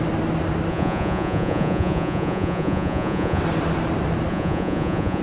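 Steady factory-hall machinery noise from an assembly line: an even wash of noise with a constant low hum.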